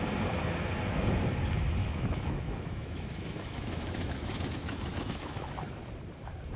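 Skis sliding and scraping over firm, hard-packed groomed snow, the scratchy edge noise strongest from about three and a half to five and a half seconds in, under a steady low rumble of wind on the microphone.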